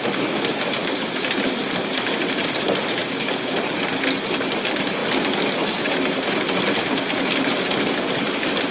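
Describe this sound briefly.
Hailstones pelting a lawn and patio: a dense, steady clatter of countless small hits.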